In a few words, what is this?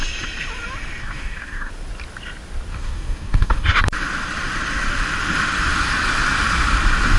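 rapids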